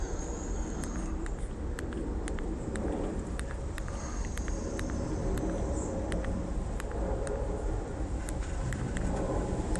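Scattered faint clicks at irregular intervals over a steady low rumble of background noise.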